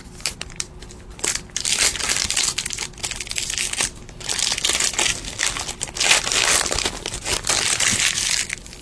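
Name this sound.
foil wrapper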